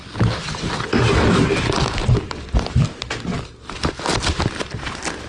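Rummaging through boxes of stored belongings: crinkling and rustling, loudest about a second in, with a run of small knocks and clicks as items are handled and set down.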